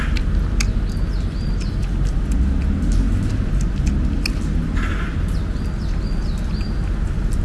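Cat eating food off the ground, its chewing heard as scattered crisp clicks over a steady low rumble, with two faint chirps in between.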